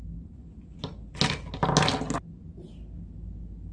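Small hard-plastic toy figures and toy playground pieces being handled. A single click about a second in is followed by two short, loud bursts of clattering and rattling.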